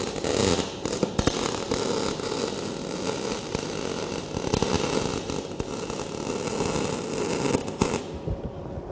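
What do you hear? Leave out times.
Arc welding on a steel angle-iron frame corner.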